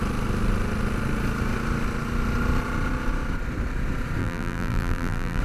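1973 Honda CB450's parallel-twin engine running steadily at cruising speed, with wind and road rush on the microphone.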